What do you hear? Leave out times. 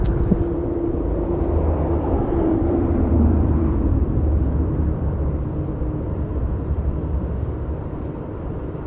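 Shallow mountain river rushing steadily over rocks, with low rumble from wind on the microphone.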